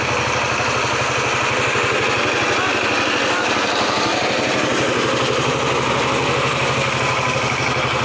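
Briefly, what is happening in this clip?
KAMCO two-wheel power tiller's single-cylinder diesel engine running steadily as the tiller drives along.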